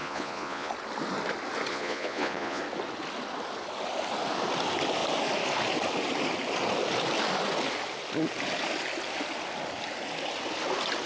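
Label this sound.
sea waves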